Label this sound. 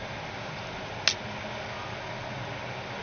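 tweezers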